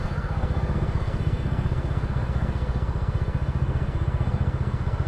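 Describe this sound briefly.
Motorcycle engine running with a steady low, rapid beat.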